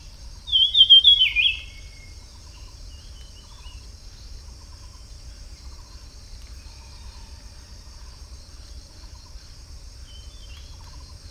顏氏牧場, 埔里鎮桃米里 - Bird sounds
Bird sounds
Binaural recordings
Sony PCM D100+ Soundman OKM II